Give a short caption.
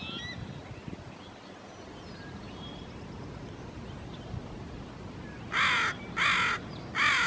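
Northwestern crow (the Pacific-coast subspecies of the American crow) cawing.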